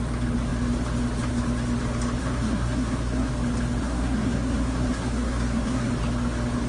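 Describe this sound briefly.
A steady mechanical hum with one constant tone over a low drone, unchanging throughout, with a couple of faint clicks.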